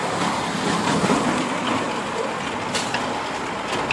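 Steady hiss of street traffic, with a few faint clicks.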